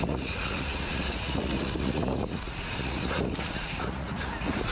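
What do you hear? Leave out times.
Wind buffeting the microphone of a camera on a mountain bike riding fast down a dirt trail, over the rolling of the tyres on dirt, with scattered knocks from the bike over bumps and landings.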